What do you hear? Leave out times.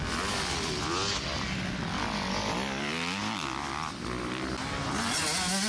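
Dirt bike engines on a motocross track, revving up and down as the bikes accelerate and ease off through the laps.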